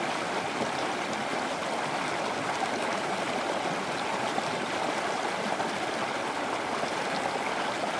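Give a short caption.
Rushing water of a cascading stream: a steady, even rush with no let-up or change.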